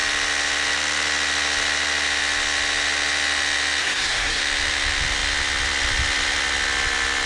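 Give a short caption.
Corded electric drill boring holes into a concrete slab, finishing the pilot holes to full depth. The motor whines steadily.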